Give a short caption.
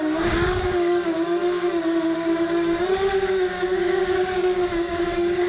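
Mini X 260 quadcopter's four brushless motors and 5-inch propellers whining steadily in flight, the pitch wavering slightly with the throttle.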